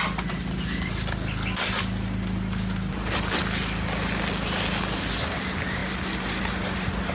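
Sharp clacks from a pickup's roll-out side awning being opened, its poles and frame knocking: one crisp click, then a louder double clatter about one and a half seconds in. A steady low hum lies under it.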